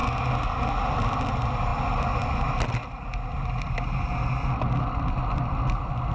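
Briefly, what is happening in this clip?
Longboard wheels rolling fast down asphalt, a steady rumbling road roar mixed with wind on the microphone.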